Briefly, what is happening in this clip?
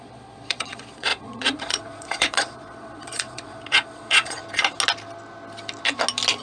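Hand marking tools being handled on a wooden workbench: a steel tape measure and square clicking, tapping and clinking against oak boards and the bench top in a string of sharp, separate knocks.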